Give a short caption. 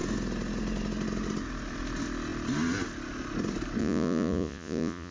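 Freshly rebuilt Yamaha YZ250 250cc two-stroke single-cylinder engine being ridden, its revs rising and falling continually with the throttle.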